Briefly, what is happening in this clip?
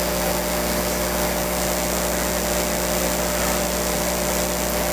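Steady electrical mains hum with a faint hiss underneath, the room tone of the microphone and recording system, unchanging throughout.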